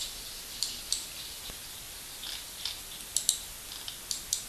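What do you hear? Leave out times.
Computer mouse clicking, a dozen or so faint clicks at uneven intervals, as objects are picked one after another on screen.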